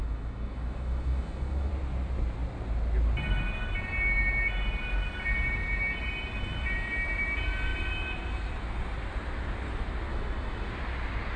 Ludwigstraße, Munich 德國 - Police car
Police car, Traffic Sound